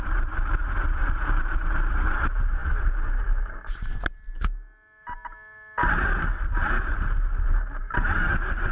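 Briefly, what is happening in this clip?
Vaterra Twin Hammers RC rock racer driving over dirt, heard from a camera mounted on the truck: a steady motor and drivetrain whine mixed with tyre and dirt noise.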